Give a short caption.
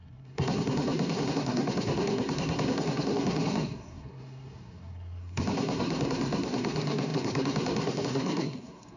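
Supermarine Spitfire Mk1's wing machine guns firing on the ground at a target for convergence testing (gun harmonisation).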